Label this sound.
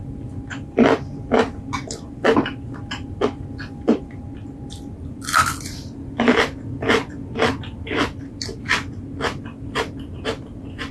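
chewing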